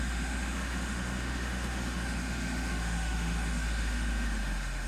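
Diesel engine of a light truck overloaded with sugarcane, running steadily and low-pitched under load as the truck crawls over a rutted dirt track.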